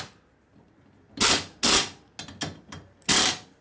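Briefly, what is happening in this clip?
Hose-fed inline air tool spinning in many short bursts, running down the thin nuts on the rocker arm studs of a 1950 Harley-Davidson Panhead cylinder head.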